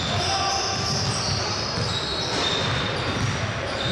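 Basketball game play: sneakers squeaking repeatedly in short high squeals on the court while a basketball bounces.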